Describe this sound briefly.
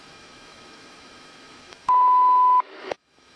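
Steady hiss of the police helicopter's cockpit audio feed with its engine left running after landing.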